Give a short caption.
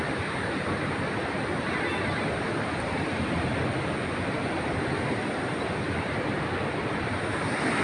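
Steady rushing noise of a river in flood running under a road bridge.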